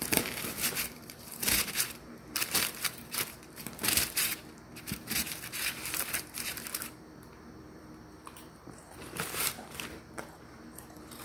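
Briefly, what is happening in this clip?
Biting and chewing a crispy deep-fried chicken cutlet with a crumbly breaded crust.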